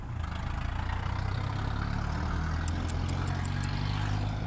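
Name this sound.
motorcycle engine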